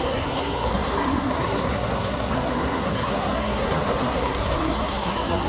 Soundscapes > Urban
Bus stationary at bus stop
Bus stationary at the bus stop: revving engine. Recorded with Samsung galaxy A33 voice recorder. The sound is not processed. Recorded on clear afternoon winter in the Tampere, Finland.